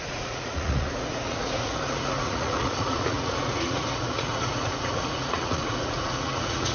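Steady hiss with an even low hum from a pot of curry cooking over a gas burner, with a soft low thump about half a second in.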